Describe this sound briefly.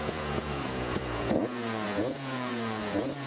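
KTM EXC two-stroke single-cylinder engine revved in short throttle blips, heard at the exhaust.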